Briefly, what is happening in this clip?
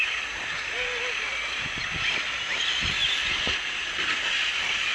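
Brushless electric 1:8 RC buggies running on a dirt track, heard at a distance as a steady noise.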